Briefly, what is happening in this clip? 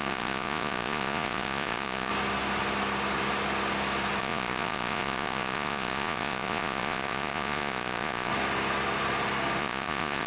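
Aircraft engine droning steadily, heard from inside the cabin: an even hum of several held pitches that does not rise or fall.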